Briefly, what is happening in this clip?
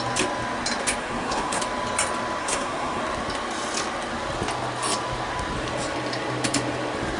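Irregular clicks and light metallic clatter from a cordless drill being handled against a steel frame, around the tightening of its screws.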